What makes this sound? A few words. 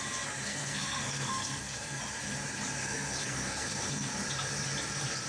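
water tap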